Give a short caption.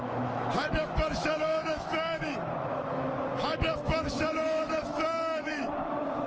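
A football commentator's excited, drawn-out shouts, several in a row with falling pitch, over a stadium crowd cheering a goal.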